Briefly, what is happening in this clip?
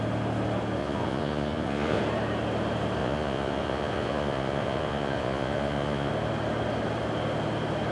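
A ship's engine running with a steady low hum, under an even broad rush of noise.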